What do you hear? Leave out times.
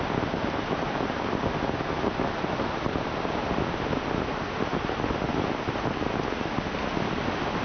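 Heavy rain falling on an umbrella over a swollen river in flood, together making one steady, unbroken rushing noise.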